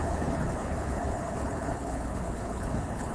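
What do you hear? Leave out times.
Motorcycle running at a steady road speed, its engine note mixed with a steady rush of wind and road noise.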